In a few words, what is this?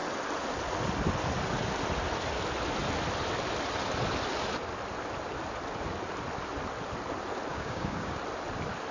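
river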